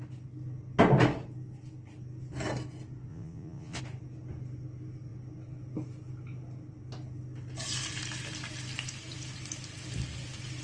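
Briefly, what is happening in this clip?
Chopped onions frying in hot oil in a non-stick pan.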